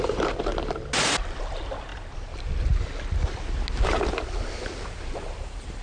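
A spinning rod being cast: a swish about three and a half seconds in, with jacket-sleeve rustle against the microphone and a low wind rumble.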